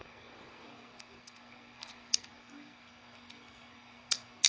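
Small, sharp plastic clicks of a Beyblade Burst top being handled and snapped together: a light click a little over two seconds in, then two sharper clicks about a third of a second apart near the end.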